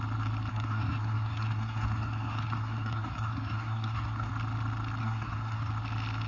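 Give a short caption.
A car's engine and road noise heard from inside the cabin while driving, a steady drone.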